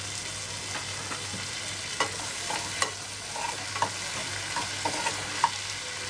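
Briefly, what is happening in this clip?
Onion and capsicum in a thick chilli sauce sizzling in a pan on a high gas flame, stirred with a steel spoon that scrapes and clicks against the pan now and then.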